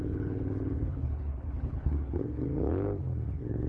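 Royal Enfield Continental GT650's 648 cc parallel-twin running hard under throttle, ridden toward the top end of the rev range. About three seconds in, its pitch dips and climbs again.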